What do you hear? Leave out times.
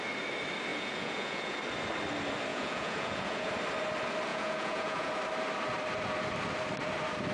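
Electric multiple-unit passenger train running slowly alongside the platform, its rumble growing steadily louder.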